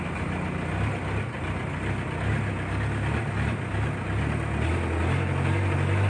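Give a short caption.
A boat's engine running steadily as the boat motors along a canal, with a low hum that shifts slightly in pitch.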